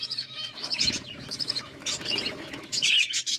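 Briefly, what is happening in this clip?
Budgerigars chattering with a steady stream of rapid chirps and warbles.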